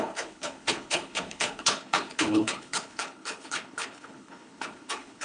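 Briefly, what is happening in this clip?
Chef's knife slicing a red chili pepper thinly on a plastic cutting board.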